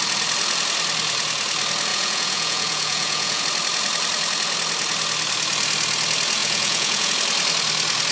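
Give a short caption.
Classic Mini's 998 cc A-series four-cylinder engine idling steadily, recorded close up in the engine bay on its first start-up after ten years of storage.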